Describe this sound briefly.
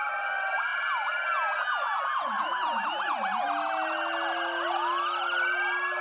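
Many police car sirens wailing at once, their rising and falling tones overlapping continuously.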